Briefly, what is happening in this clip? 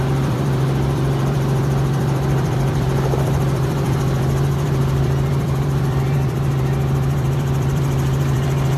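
Robinson R44 Raven II helicopter heard from inside the cabin: its rotor and six-cylinder Lycoming piston engine make a loud, steady drone that holds one low pitch without change, as the helicopter climbs out after takeoff.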